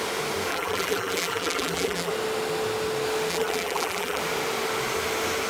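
Bissell SpotClean Pro Heat 3698V carpet spot cleaner running loud and steady, with a constant whine in its rush, as its hand tool is drawn across a rug.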